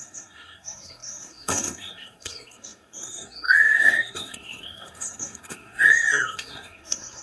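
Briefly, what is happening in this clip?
A caged jungle flycatcher (sikatan rimba) flutters around its wire-mesh cage, wings flapping in several bursts. Between the bursts it gives short whistled call notes that curve up and down, and tiny high chirps.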